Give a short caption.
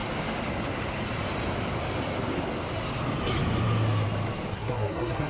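Two executive passenger trains, the Argo Sindoro and the Argo Bromo Anggrek, passing close on adjacent tracks.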